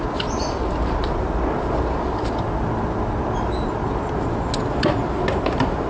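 A few sharp clicks and taps of small items being handled on a work table, bunched together a little past halfway with the first the loudest, over a steady low hiss.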